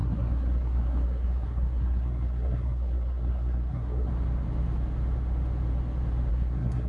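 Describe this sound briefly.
Spits barge's diesel engine running steadily under way, a constant low drone heard inside the wheelhouse while it drives the laden ship upstream.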